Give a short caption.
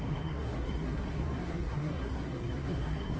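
Steady drone of a Quest Kodiak's PT6 turboprop engine and propeller on final approach, with a faint steady high whine above it.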